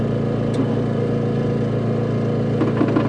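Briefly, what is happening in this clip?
Steady engine-like hum of a running motor. Over it come a few small clicks and rubs of a rubber pump impeller being worked into its housing by hand.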